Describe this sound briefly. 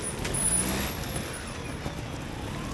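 Trials motorcycle's single-cylinder engine revving as the bike climbs the section.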